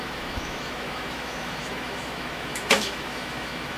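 A recurve bow shot about three seconds in, released from full draw: one short, sharp snap of the string over a faint background.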